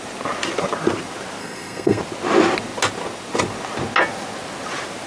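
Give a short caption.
Scattered light clicks and knocks from a Honda GX160 engine's piston and connecting rod being worked out of the cylinder by hand.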